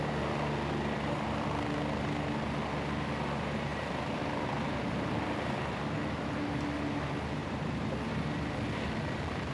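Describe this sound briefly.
Medical helicopter's rotor and turbine engines running steadily as it lands.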